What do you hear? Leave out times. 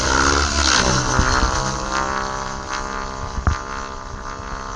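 Radio-controlled 3D helicopter lifting off and flying.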